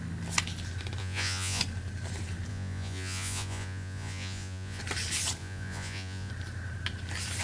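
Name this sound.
booklet pages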